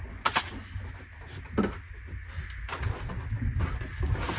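Cardboard box being opened and its contents handled: rustling of the flaps and packing, with a few sharp knocks, over a low steady rumble. The rustle grows louder near the end.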